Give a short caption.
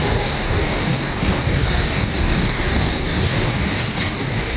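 Boeing Stearman biplane in steady cruise flight, heard from its open cockpit: the radial engine and propeller running evenly under heavy wind rush, with a faint high whine held throughout.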